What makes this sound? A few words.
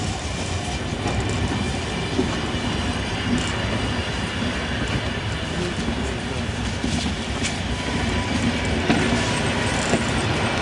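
steam train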